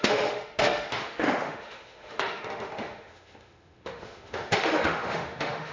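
Skateboards popped and landed in flat-ground tricks on a concrete garage floor: a string of sharp wooden cracks and clacks of deck and wheels hitting the concrete, echoing in the room, with a short lull a little past the middle.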